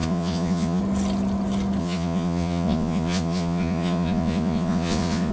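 A steady low hum inside a car cabin, with soft chewing and faint small clicks and scrapes of a plastic fork in a salad container.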